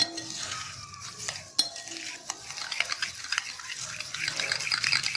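A spoon stirring a gritty mix of sugar, chaat masala, salt and tamarind chutney in a glass bowl. It gives scraping with clinks of the spoon against the glass, a few separate clinks at first, then busier and louder from about halfway.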